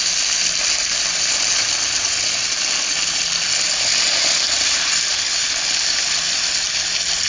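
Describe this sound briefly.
Garden hose pistol-grip spray nozzle running a steady stream of water into soil-filled plant pots: a continuous hiss and splash.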